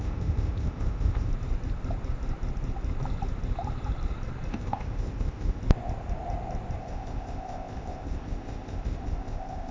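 Trail-camera recording at night: a faint low rumbling background with a few short faint squeaks in the first half. A single sharp click comes about five and a half seconds in, where the recording cuts to the next clip, and a faint steady whine follows it.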